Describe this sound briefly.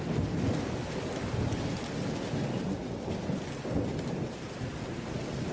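Thunderstorm: steady rain with rolling thunder.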